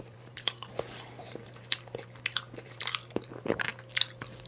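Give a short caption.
Close-miked eating of a chocolate layer cake with a small fork: irregular soft clicks and wet smacks of the fork cutting and scraping the cake and of chewing, over a faint steady low hum.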